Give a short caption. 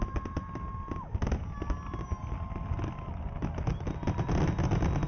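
Aerial fireworks going off in rapid bangs, with several held whistle-like tones among them.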